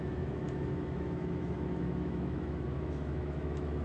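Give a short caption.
Scania K230UB bus's diesel engine and ZF automatic gearbox heard from inside the cabin while the bus gathers speed.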